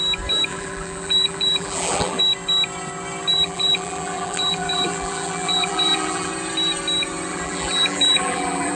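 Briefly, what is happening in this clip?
DJI Fly app's auto-landing warning: short high beeps in pairs, repeating steadily over a steady hum.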